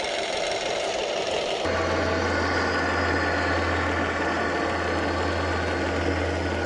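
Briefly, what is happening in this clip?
Huina 1550 RC excavator running, with a steady engine-idle sound.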